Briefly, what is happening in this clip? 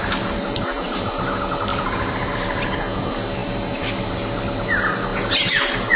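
Steady high-pitched insect drone, with a bird calling in three runs of quick, short notes that sweep downward. A few sharp, higher chirps come now and then.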